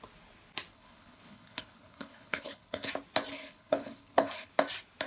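A plastic spatula knocking and scraping against a stainless steel pot as thick batter is worked out of it into a metal bowl: sharp clicks with a short metallic ring. They start sparse and come about twice a second from halfway on.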